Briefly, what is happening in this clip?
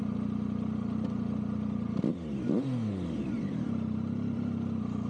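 Triumph Tiger 1050 Sport's inline-three engine, breathing through an SC-Project SC1-R muffler, idling steadily.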